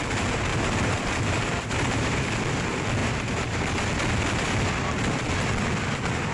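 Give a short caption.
Dense fireworks barrage: many shells and crackling stars bursting at once, giving a continuous crackle over a low booming rumble.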